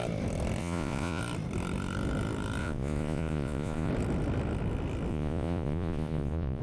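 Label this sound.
motorcycle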